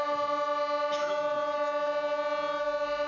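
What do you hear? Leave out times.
Tibetan gyaling, a double-reed shawm, sounding one long steady note held without a break, with a slight pulse in its loudness.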